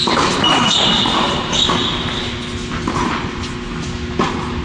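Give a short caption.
Tennis ball hit back and forth in a rally.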